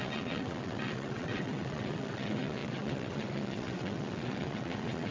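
Engine running steadily with a rapid rattling clatter.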